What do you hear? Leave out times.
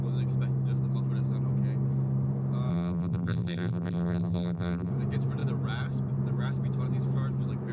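BMW E46 M3's inline-six engine droning steadily while cruising, heard from inside the cabin through its new Top Speed muffler.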